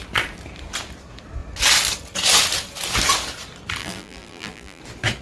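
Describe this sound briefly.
Footsteps crunching and crackling through dry leaf litter and grass.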